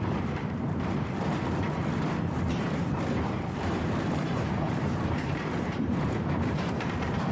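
Tram running, heard from inside the passenger cabin: a steady rumble from the wheels on the rails with irregular clacks and knocks as it rolls through a curve and over track points.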